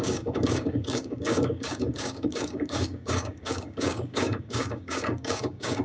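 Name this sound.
ratchet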